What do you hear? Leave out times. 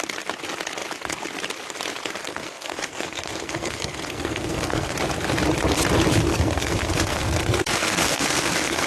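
Rain hitting a plastic sheet stretched over a boat.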